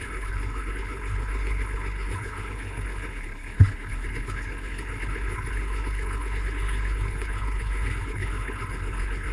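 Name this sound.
dirt bike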